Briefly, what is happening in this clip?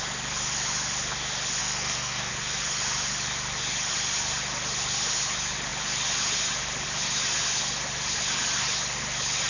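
A vehicle engine running steadily at idle.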